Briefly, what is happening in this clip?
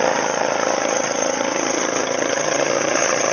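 The engine of a Husqvarna DRT900E rear-tine tiller runs steadily under load as the tines churn through sod.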